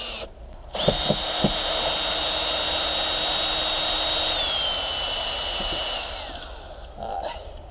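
Cordless drill-driver with a socket extension turning a bolt in a van's ceiling trim molding: a steady motor whine. It stops briefly just after the start, comes back with a few sharp clicks, drops in pitch about two-thirds of the way through and winds down about six and a half seconds in.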